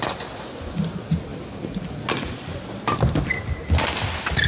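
Badminton rally: sharp cracks of rackets striking the shuttlecock, about four in quick succession in the second half, with short squeaks of shoes on the court mat. One more sharp hit comes near the start.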